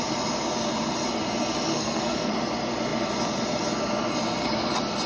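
Vacuum cleaner running steadily, a drinking straw duct-taped to its nozzle, sucking sludge out of an engine's intake ports.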